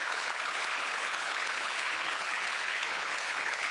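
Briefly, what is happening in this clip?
Audience applauding, breaking out suddenly and holding steady throughout.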